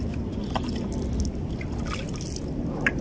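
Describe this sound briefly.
Water trickling and dripping as hands are rinsed over a bucket, over a steady low rumble, with a few light clicks.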